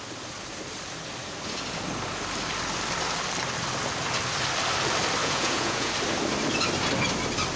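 Diesel dump truck driving through puddles on a broken, muddy road: engine rumble with its tyres splashing through the standing water, growing louder as it passes close by.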